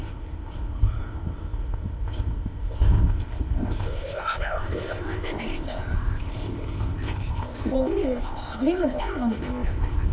monheim, haus der jugend, jugendliche
mobiltelephon signale, zurufe, schritte
nachmittags
project: :resonanzen - neanderland - social ambiences/ listen to the people - in & outdoor nearfield recordings
18 April 2007